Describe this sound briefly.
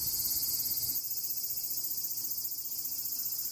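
Cicada singing in the trees: a dense, steady, high-pitched buzz.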